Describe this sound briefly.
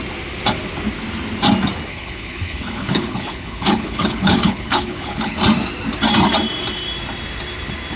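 Tata Hitachi ZAXIS 140 hydraulic excavator's diesel engine running steadily under load while digging.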